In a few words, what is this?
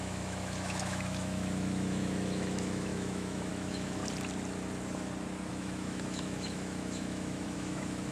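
water pump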